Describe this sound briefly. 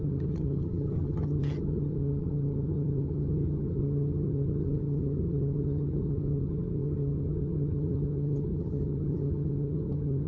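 Airbus A321 cabin noise from a window seat over the wing during descent: an even roar of airflow and its two CFM56 engines, with a steady tone riding above the rumble.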